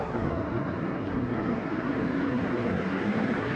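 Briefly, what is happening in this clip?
Fire engine and rescue van engines running as they drive off amid street traffic.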